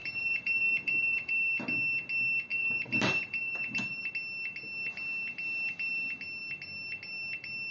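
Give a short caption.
Small 5 V buzzer of an Arduino rain alarm sounding one steady high-pitched tone: the rain sensor plate is wet and the circuit is in rain-alert mode.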